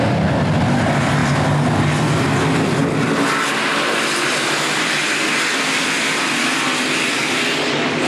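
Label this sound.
race car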